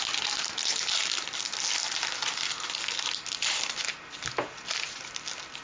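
Foil trading-card booster pack wrapper crinkling and tearing as it is pulled open by hand: a dense crackle of small crisp clicks for about four seconds, then quieter with only a few scattered clicks near the end.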